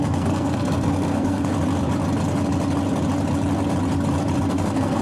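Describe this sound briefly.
Loud big-block Chevy V8 of a 900+ hp mud truck running steadily, without revving up, while the truck sits stuck in the mud hole.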